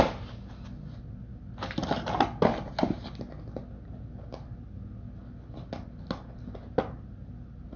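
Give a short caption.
Bernese mountain dog puppy chewing a clear plastic bottle.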